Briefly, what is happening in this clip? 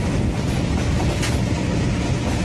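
Diesel-hauled passenger train running along the line, heard from an open carriage window: a steady rumble of wheels on the rails with clickety-clack over the rail joints.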